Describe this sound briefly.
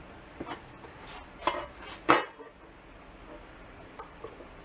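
A steel mower blade clanking against the bench vise and the metal workbench as it is taken out of the vise and laid flat: about five sharp metal knocks.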